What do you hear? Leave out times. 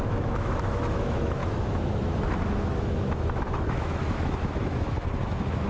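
Bass boat's 300 XS outboard running steadily at high speed, with wind noise on the microphone.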